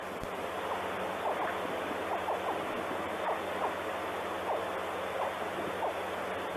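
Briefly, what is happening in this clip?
A group of three baby alligators giving short, high-pitched chirping calls, a dozen or so at irregular intervals, over a loud steady hiss.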